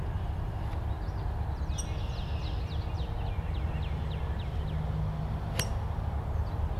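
A practice swing with an iron: one sharp click about two-thirds of the way in as the clubhead brushes the turf. Under it a steady low outdoor rumble, and a bird sings a quick run of short falling chirps in the middle.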